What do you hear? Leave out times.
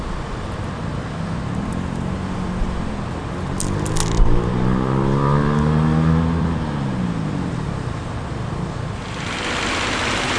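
A motor engine running.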